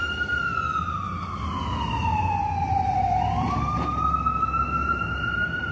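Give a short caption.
Ambulance siren wailing in slow sweeps.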